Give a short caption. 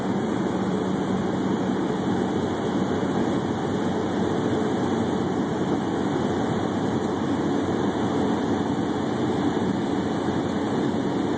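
Aircraft engine and rushing air, a steady drone heard from inside the cabin in flight.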